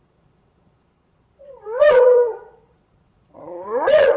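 Beagle howling: two short howls about two seconds apart, each rising and then falling in pitch.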